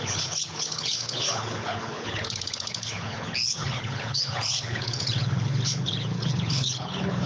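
A flock of caged lovebirds chirping and squawking: many short, shrill calls overlapping, over a steady low hum.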